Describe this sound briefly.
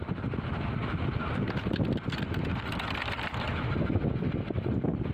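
A boat engine running steadily, a constant loud rumble with no change in pace.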